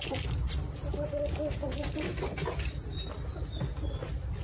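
Domestic chickens clucking in short low calls while feeding, with scattered light taps of beaks pecking.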